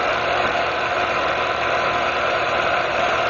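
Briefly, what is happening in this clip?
Film projector running: a steady mechanical whir that starts abruptly and holds level without change.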